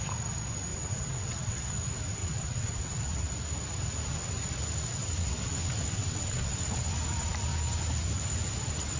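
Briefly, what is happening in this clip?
Steady insect drone: one unbroken high-pitched tone over a low, rumbling outdoor background, with a few faint clicks.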